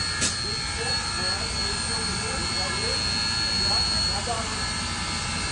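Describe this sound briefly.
Union Pacific Big Boy No. 4014, a 4-8-8-4 steam locomotive, standing under steam: a steady roaring hiss with several high, steady whining tones over it.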